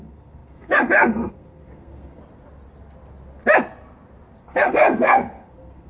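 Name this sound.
dog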